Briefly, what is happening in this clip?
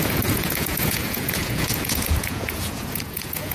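Wood campfire burning, with dense crackling and popping over a soft rush of flame.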